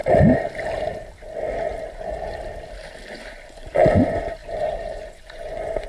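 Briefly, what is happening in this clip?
Muffled water sloshing and bubbling around an underwater camera as the swimmer moves through the water, with irregular louder gushes and thumps.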